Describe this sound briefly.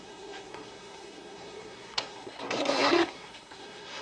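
Smith Corona SD750 electric typewriter clicking and whirring as a sheet of paper is loaded, with scattered key and mechanism clicks.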